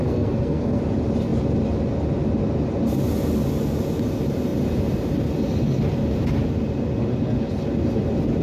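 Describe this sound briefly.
Interior noise of an Autosan SanCity 9LE city bus under way: the steady drone of its Cummins ISBe diesel engine and Allison automatic gearbox with road rumble and light rattling of the fittings.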